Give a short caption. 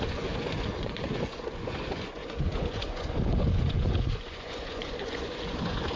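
Wind buffeting the action-camera microphone in uneven gusts over steady tyre rumble from riding along a sandy forest dirt track.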